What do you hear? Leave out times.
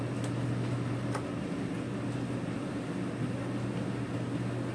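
C751B metro train standing at a station with its doors open: a steady hum from its air-conditioning and auxiliary equipment, with a low drone that fades and comes back a couple of times and faint clicks over it.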